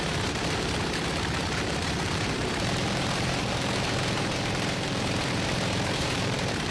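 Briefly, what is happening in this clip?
Shvetsov ASh-62IR nine-cylinder radial aircraft engine running loudly and continuously on a test stand, its note shifting a few times. It is running again after more than 40 years without being started.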